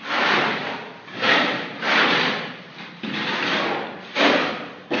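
Repeated scraping strokes, roughly one a second, of a hand tool spreading wet cement mortar over a concrete floor.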